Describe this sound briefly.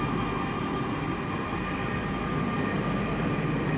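Passenger coaches of the Howrah Duronto Express rolling past along a station platform, a steady rumble of wheels on rail.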